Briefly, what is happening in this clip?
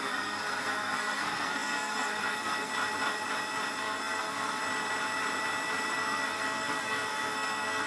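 Electric mixer-grinder motor running steadily at full speed with a high whine, blending spinach, tomato and water into juice in its jar.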